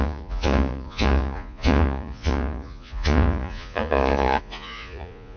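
Cleaver hitting garlic cloves on a thick wooden chopping block: six heavy thuds about every half second, then a quick burst of rapid chopping about three and a half seconds in.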